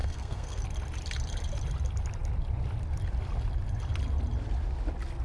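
Small waves lapping and trickling against shoreline rocks over a steady low rumble, with a few faint clicks.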